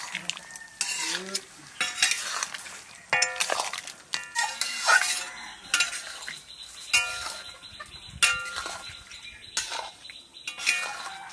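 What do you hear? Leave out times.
A metal spatula scraping and knocking against a metal kadhai as curry is stirred.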